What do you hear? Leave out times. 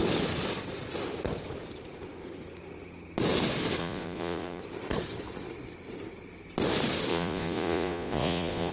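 A Hop Kee 'Fully Loaded' 9-shot 500-gram cake with 3-inch tubes fires one shot at a time.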